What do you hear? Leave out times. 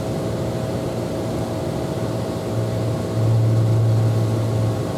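Steady low mechanical hum, like an engine or machine running.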